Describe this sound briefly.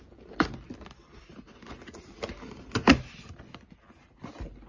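Cardboard camera box being opened by hand: the lid and inner box are handled and slid out, giving scattered taps, clicks and rubbing.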